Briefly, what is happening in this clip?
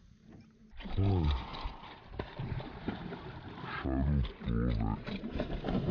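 A man groaning and crying out with effort in low, drawn-out sounds.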